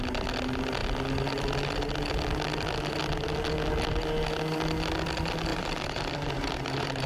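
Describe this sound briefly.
Racing kart engine heard from on board, its pitch climbing and falling again and again as the kart is driven round the track.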